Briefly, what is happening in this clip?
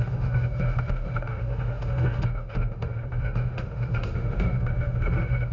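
Small-gauge train running along the track, heard close up at rail level: a steady low rumble with scattered sharp clicks.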